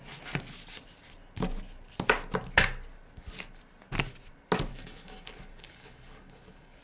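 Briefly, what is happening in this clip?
Plastic Spotliner highlighter marker pens being picked up and set down on paper and table: a string of light knocks and clacks.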